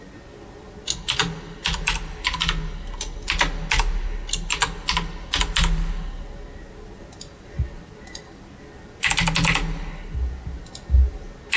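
Typing on a computer keyboard: a run of keystrokes over the first half, a pause, then short bursts of keystrokes near the end.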